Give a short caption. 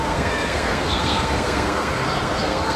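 Outdoor amusement-park ambience.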